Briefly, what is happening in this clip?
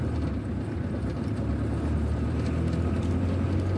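A vehicle engine running steadily while driving, heard from inside the cab as a low drone, with a few light rattles.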